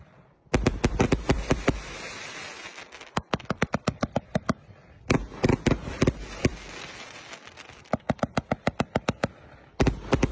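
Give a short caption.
A 520-shot fireworks cake firing in volleys: each is a rapid string of sharp shots with deep thuds.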